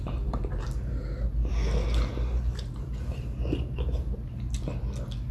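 Close-miked chewing of soft food, sweet potato and fried fish, with scattered light clicks of a metal fork against a wooden cutting board.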